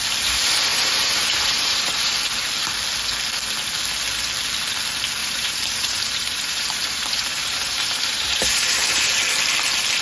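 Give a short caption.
Marinated chicken pieces sizzling as they fry in oil in a hot electric skillet while being laid in to brown.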